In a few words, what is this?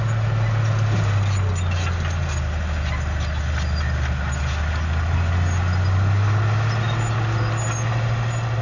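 diesel engine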